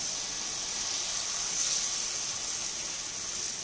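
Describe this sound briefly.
Pearl millet adai batter sizzling on a hot cast-iron dosa griddle as it is spread with a ladle.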